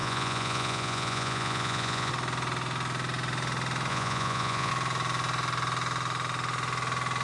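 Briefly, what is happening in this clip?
Small engine of a crawler-tracked walk-behind orchard mower running steadily at an even speed while the machine is driven.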